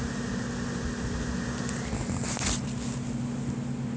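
Steady low mechanical hum, like a fan or air conditioner, with a single sharp click about two and a half seconds in.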